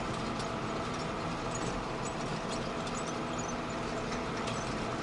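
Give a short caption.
Farm tractor's diesel engine running at a steady road speed, heard from inside the cab, with scattered light rattling clicks.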